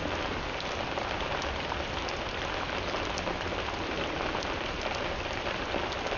Keszthely, Varosi Park, frog
Hungary, Balaton Lake, Keszthely, frog, rain
Erzsébet királyné St, Hungary, 22 April